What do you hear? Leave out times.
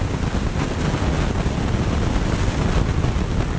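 Wind buffeting the microphone as a steady low rumble.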